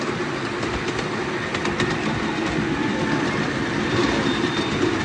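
Open wagons of a small park train rolling along the track, a steady rattling rumble with scattered clicks from the wheels and cars.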